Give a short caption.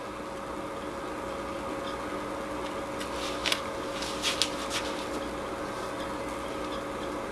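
A steady machine hum holding two even tones, slowly growing a little louder.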